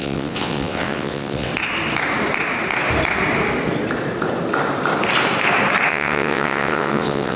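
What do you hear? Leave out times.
Celluloid table tennis ball clicking now and then on the table and bats, irregular sharp ticks over the steady noise of a large sports hall.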